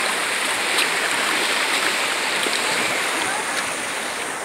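Floodwater rushing steadily, a continuous hiss with a few faint ticks, easing off a little near the end.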